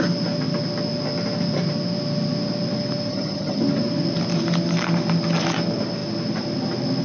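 Plastic sleeve pages of a trading-card binder being turned: faint crinkles and clicks, a couple near the start and a cluster about four and a half to five and a half seconds in that ends in one sharper click.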